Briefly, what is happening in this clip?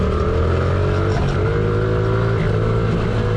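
Honda CRF50's small single-cylinder four-stroke engine being ridden hard, its pitch rising and falling again and again as the throttle opens and closes through the laps and gear changes.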